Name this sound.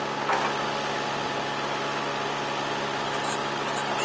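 engine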